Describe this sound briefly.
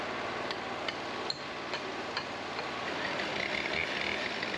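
Wood-Mizer LT40 portable sawmill's engine idling steadily.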